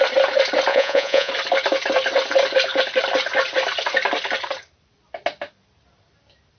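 A metal spoon stirring priming sugar into hot water in a plastic measuring jug, dissolving it: a fast, even swish and scrape at about four strokes a second. The stirring stops suddenly about four and a half seconds in, followed by two short taps.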